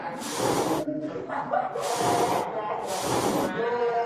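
Three short hissing bursts, each under a second, about a second apart, over faint voices.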